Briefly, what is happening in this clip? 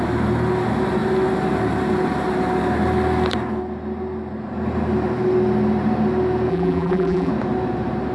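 Zamboni 552 ice resurfacer running steadily as it drives across the ice, with a steady hum over its engine noise.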